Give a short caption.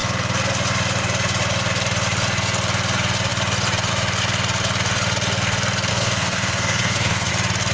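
Small petrol engine of a walk-behind mini tiller running steadily under load as its rotary tines churn through soil.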